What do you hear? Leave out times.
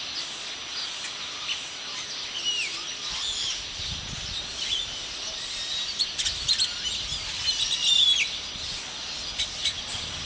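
Birds chirping and calling in a dawn chorus, short scattered chirps and whistles, some sliding in pitch, over a steady background hiss of the town.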